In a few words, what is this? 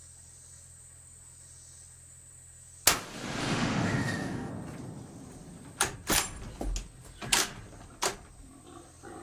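rifle shot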